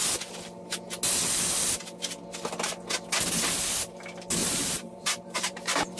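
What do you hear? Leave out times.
Raptor bedliner spray gun running on compressed air, hissing as it sprays the textured coating in long bursts that break off and resume over a dozen times as the trigger is released and pulled again. A steady low hum runs underneath.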